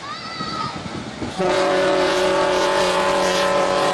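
The S.S. Badger's steam whistle blowing one long, loud, steady blast that starts about one and a half seconds in, a rich tone of many even harmonics. Before it, a few short bird calls.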